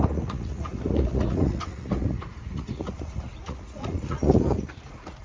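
Horses walking, their hooves clip-clopping irregularly on hard ground.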